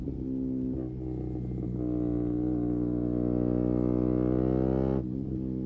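2017 KTM Duke 125's single-cylinder four-stroke engine through an Akrapovic exhaust with a GPR de-cat link pipe, under way on the road. The engine runs unevenly for about a second after the throttle comes off, then pulls at a steady, slowly climbing pitch, and drops off suddenly about five seconds in.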